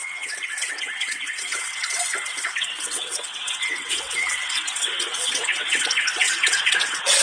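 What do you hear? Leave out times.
Water splashing and trickling from a garden fountain.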